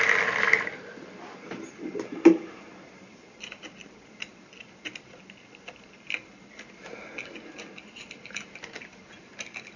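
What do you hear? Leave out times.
Model railway train running on its track with a steady mechanical running sound.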